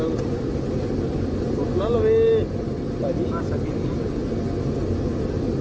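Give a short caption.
Steady low rumble of a moving road vehicle.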